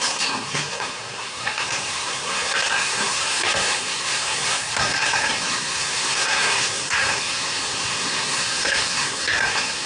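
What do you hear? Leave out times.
Spatula scraping and knocking against a wok as French beans and minced pork are stir-fried, over a steady sizzle.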